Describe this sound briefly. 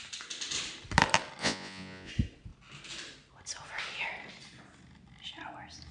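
Soft whispering and breathing close to the microphone, with scattered crunches and clicks of footsteps on a debris-strewn floor.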